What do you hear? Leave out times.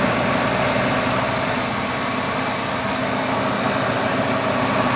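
Food processor motor starting up with a rising whine, running steadily as it blends almonds, garlic and oil into a purée while water is added.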